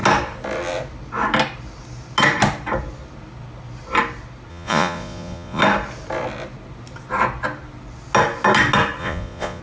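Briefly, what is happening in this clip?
A wrench working the nuts on the steel threaded tension rods of a wooden wire-stretching jig.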